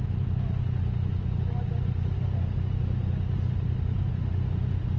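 Motorcycle engine idling steadily close to the microphone, an even low-pitched running sound with no revving.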